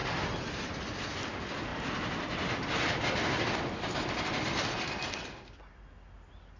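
Freight train cars rolling past close by, the wheels clicking over rail joints in a loud steady rumble that drops away sharply about five and a half seconds in.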